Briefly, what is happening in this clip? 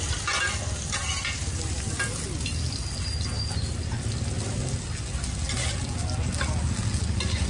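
Mussels in batter (hoy tod) sizzling in hot oil on a pan.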